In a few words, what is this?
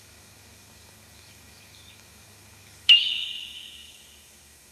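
bird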